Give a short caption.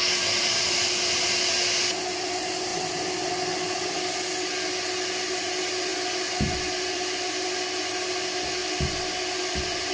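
Ash vacuum cleaner running steadily with a constant motor hum, its hose sucking ash from the boiler's heat-exchanger tubes as a spiral wire brush scrubs inside them.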